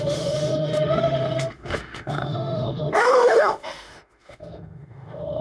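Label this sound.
dog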